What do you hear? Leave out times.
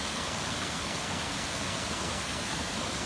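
McCloud Falls pouring into its plunge pool: a steady, even rush of falling water.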